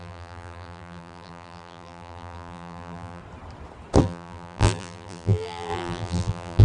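A football kicked hard on grass, a sharp thud about four seconds in, followed by four more knocks over the next three seconds as the ball strikes the goal's crossbar and bounces away.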